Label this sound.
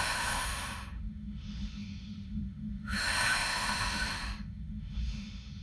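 breathing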